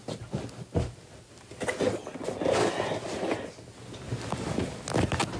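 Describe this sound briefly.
Handling noise from a phone being moved about: scattered soft knocks, clicks and fabric rustling against a blanket.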